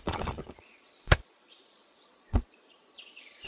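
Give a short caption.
Light taps and knocks, about ten of them at uneven intervals, as small clay bricks and a small wooden board are handled and set down on sand.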